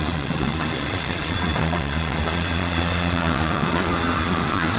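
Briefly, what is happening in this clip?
Train carriages rolling along the rails in a steady loud rumble, with wheels clicking over rail joints.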